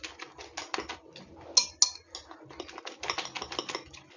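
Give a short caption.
Raw eggs with sliced red onion being beaten by hand in a glass bowl: a rapid run of clicks as the utensil strikes the glass.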